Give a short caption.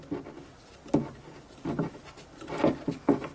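Small wooden hand screw clamp being tightened onto a wooden block, its steel threaded rods turned by hand, giving a run of irregular light clicks and knocks.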